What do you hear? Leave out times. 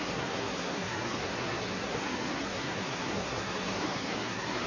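Steady rushing noise of water spraying from a dredging pump's water jet ring and splashing down, even throughout.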